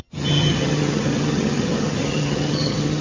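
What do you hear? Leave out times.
Tata Starbus city bus engine running at a stop.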